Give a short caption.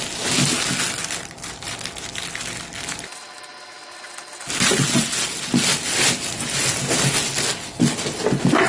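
Thin clear plastic wrapping crinkling and rustling as it is pulled off a humidifier's water tank and base.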